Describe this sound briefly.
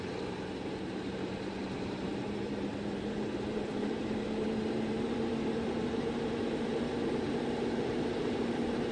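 2001 Nova Bus RTS's Cummins ISC 8.3-litre diesel engine, heard from inside the bus.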